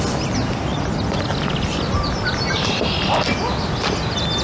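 Outdoor ambience of songbirds chirping and calling over a steady low rumble, with a few sharp ticks, the loudest about three seconds in.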